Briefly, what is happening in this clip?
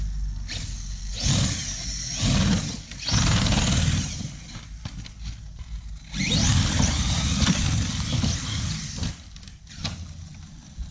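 Electric motor and drivetrain of a Hobao 1/8-scale monster truck on 8S LiPo whining in several bursts of throttle, the pitch rising as it speeds up.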